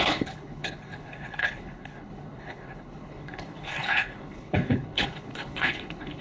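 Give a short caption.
Small metal kitchen utensils and metal-hooked adhesive wall hooks clinking and rattling as they are handled and set down on a wooden tray and in a wooden bowl.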